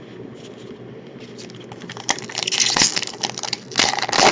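Foil trading-card pack wrapper crinkling and crackling in the hands as it is picked up and opened, starting about two seconds in after a quiet moment.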